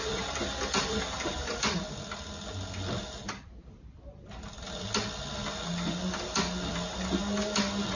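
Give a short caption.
Heavy-duty cylinder-arm leather sewing machine stitching thick leather slowly, one stitch at a time.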